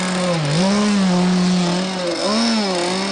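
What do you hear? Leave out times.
Small two-stroke internal-combustion engine of a Riptide Stealth model speedboat running out of the water, its revs dipping and picking up again several times as the throttle is blipped.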